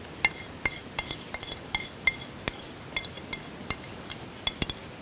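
Metal spoon clinking against a ceramic plate as spring-roll filling is scraped off it: a run of light, irregular clinks, two or three a second, with a louder clink near the end.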